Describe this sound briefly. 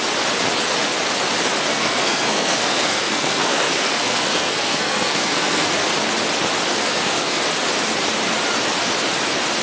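A steady, even hiss of noise that covers the sound track, with no clear voices or whistles in it.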